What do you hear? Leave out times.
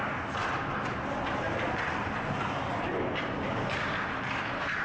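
Ice hockey play near the net: skates scraping the ice, and sticks and puck clacking in sharp strokes over a steady rink din.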